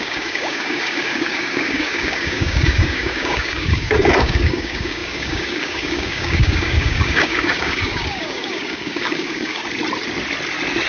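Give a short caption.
Koi pond water trickling steadily.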